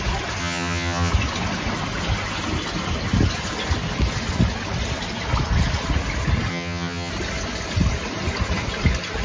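Steady trickle and splash of water pouring into a koi pond from wall spouts and a bubbling outlet, with uneven low bumps underneath.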